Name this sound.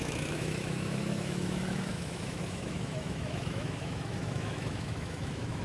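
road traffic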